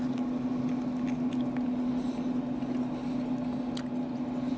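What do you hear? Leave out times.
A person biting into and chewing a smoked pork rib: soft, wet mouth sounds with a few small clicks. A steady low hum runs underneath throughout.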